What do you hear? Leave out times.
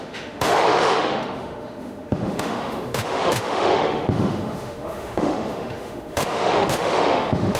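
Rifle shots fired at irregular intervals, some singly and some in quick pairs and strings, about two dozen in all.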